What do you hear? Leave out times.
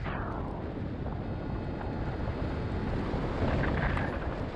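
Wind noise on a GoPro's microphone from the airflow of paraglider flight: a steady deep rushing that swells and eases in gusts.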